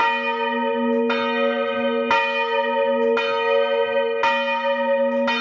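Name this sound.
church bell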